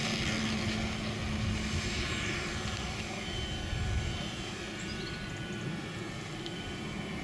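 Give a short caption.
Electric RC tug plane's motor and 18x12 propeller at about 1800 W, powering up for takeoff.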